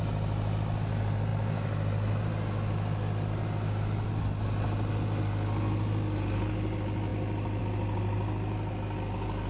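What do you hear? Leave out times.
JCB 3DX backhoe loader's diesel engine running steadily as it works the backhoe digging and dumping sand.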